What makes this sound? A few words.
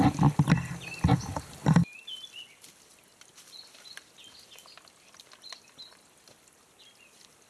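birds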